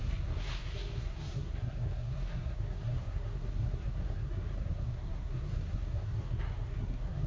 Soundscapes > Indoors
A moment of silence for someone.
A moment of silence for a deceased relative. About 40 people in the room. 2025 09 16 at a crematorium in Dijon.